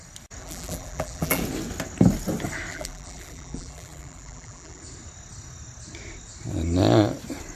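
Insects chirring steadily in a thin high band outdoors, with a few soft handling knocks about one and a half seconds in.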